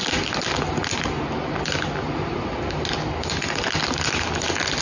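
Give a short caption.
Plastic wrapper of a frozen-yogurt ice bar crinkling as it is torn open and peeled back by hand.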